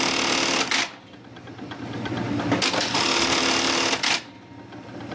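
Atlas USA AT-1850 42-stitch bartack sewing machine running its tack cycle at high speed twice. The first burst of stitching cuts off about a second in; the second starts about three seconds in and stops sharply about a second and a half later.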